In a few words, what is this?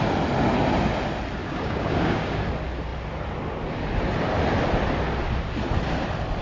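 ocean waves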